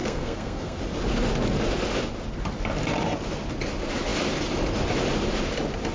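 Soft, uneven rustling and scraping of plastic parts being handled, as the LCD screen and its ribbon cable are worked out of a car instrument cluster's plastic housing.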